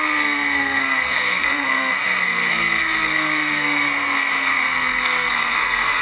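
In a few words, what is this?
motorcycle engine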